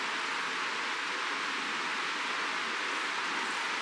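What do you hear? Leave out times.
Steady rushing of flowing river water, even and unbroken, with no peg strikes standing out.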